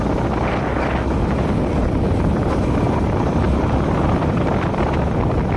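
Yamaha MT-15's single-cylinder engine running steadily while the bike is ridden along the street, under heavy wind rush on the microphone.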